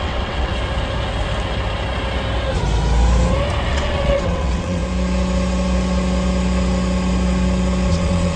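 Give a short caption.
Crane truck's engine running steadily.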